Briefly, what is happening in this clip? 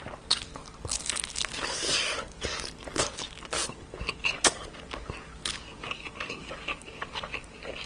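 Close-miked mouth sounds of eating grilled mackerel and white rice: wet chewing and smacking clicks, with a few louder crunchy bites.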